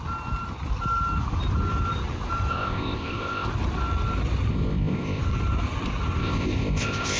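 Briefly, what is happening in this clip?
Backup alarm of a reversing tractor-trailer, a single-pitched beep repeating rapidly and evenly, over a low steady rumble.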